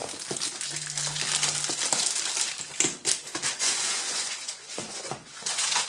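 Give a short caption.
Plastic courier mailer bag being handled and torn open, crinkling and rustling.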